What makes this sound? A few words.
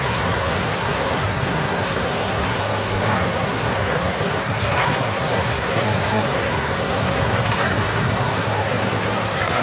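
ambient noise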